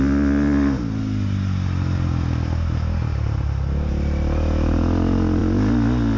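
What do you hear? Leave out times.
Dirt bike engine heard on board while riding a trail, its pitch repeatedly climbing under throttle and falling back.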